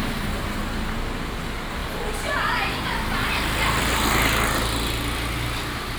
Nanxing St., Beipu Township, 新竹縣 - In the shop street
In the shop street, Tourists, The store is finishing the cleaning, Binaural recordings, Sony PCM D100+ Soundman OKM II
Hsinchu County, Taiwan, 24 September 2017, ~19:00